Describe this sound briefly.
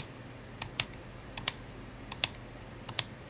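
Nikon FM2 mechanical 35mm film SLR handled close up.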